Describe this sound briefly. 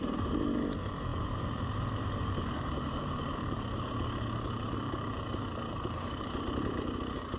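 Two-stroke 300cc enduro dirt bike engine running under way.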